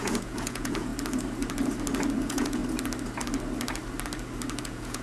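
Homemade rotary switch spun by a small 12-volt electric motor: its wire contacts tick against the hard-drive bearing rollers in quick, irregular clicks over a steady low hum.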